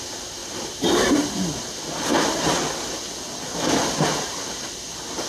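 A cloth tablecloth being shaken out and flapped down over a table: three rustling whooshes, roughly a second or more apart.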